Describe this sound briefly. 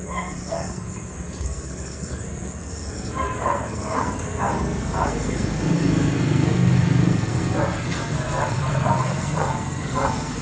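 Steady high-pitched chorus of crickets and other insects.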